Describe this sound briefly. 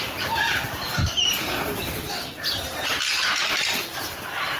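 Aviary birds chirping and squawking in many short calls, some with whistled notes, over rustling noises.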